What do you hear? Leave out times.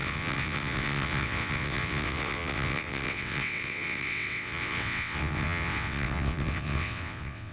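Loud, steady freefall wind rushing over the camera's microphone during a skydive.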